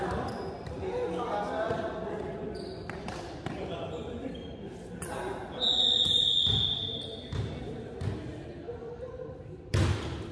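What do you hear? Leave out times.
Volleyball play in a large gym hall.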